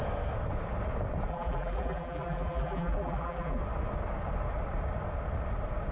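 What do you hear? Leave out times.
2003 Porsche Boxster S's 3.2-litre flat-six exhaust droning steadily at highway cruise, picked up close to the rear exhaust outlet, with road and wind rush mixed in.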